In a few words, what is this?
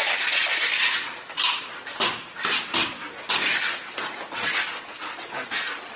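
bite suit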